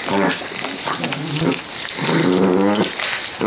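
Small dogs play-growling while wrestling each other, in several separate growls; the longest comes past the middle and the loudest near the end.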